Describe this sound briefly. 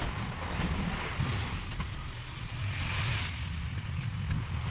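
Wind buffeting the microphone.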